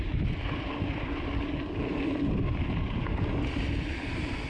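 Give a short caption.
Mountain bike rolling along a gravel forest track: steady wind buffeting on the microphone over the rumble of the tyres on the gravel.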